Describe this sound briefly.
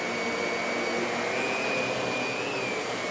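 Miele Twist S7210 upright vacuum cleaner running on carpet with its brush roller on, picking up scattered debris. A steady motor noise with a high whine that wavers a little in pitch.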